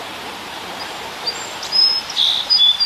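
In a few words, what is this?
songbird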